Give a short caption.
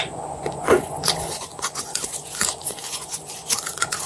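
Sticky glossy slime being squeezed and pulled by hand out of a squeeze bottle, making irregular sharp pops and crackles.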